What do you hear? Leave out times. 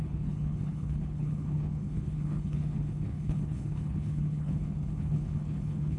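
Cabin noise inside an Airbus A320-232 taxiing after landing: a steady low drone with a strong constant hum, from the engines at taxi power and the cabin air system.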